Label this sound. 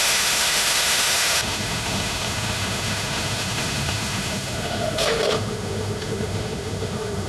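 frying food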